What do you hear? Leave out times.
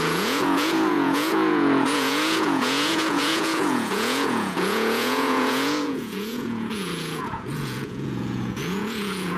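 Turbocharged drift car's engine revving hard, its pitch climbing and dropping in quick bursts of throttle, with tyres squealing as the car slides sideways in a drift.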